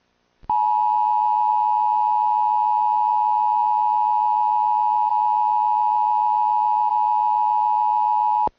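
Emergency Alert System attention signal: the dual-tone 853 and 960 Hz alert tone, starting about half a second in, held steady for about eight seconds and cutting off sharply. It heralds a tornado warning.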